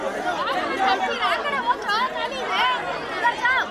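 Crowd chatter: many voices talking over one another.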